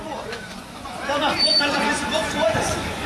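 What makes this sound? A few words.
voices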